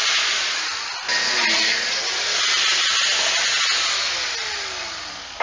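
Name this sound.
grinder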